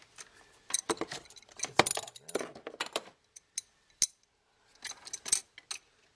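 Irregular metallic clinks and taps from a wrench working a VW Jetta's backup light switch into its threaded hole. The clinks come in a cluster from about half a second in, with one sharp clink in the middle and another short cluster near the end.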